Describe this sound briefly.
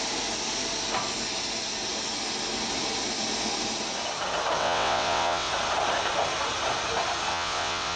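Steam hissing steadily from a stationary LMS Royal Scot class 4-6-0 locomotive, with a faint steady tone in the hiss.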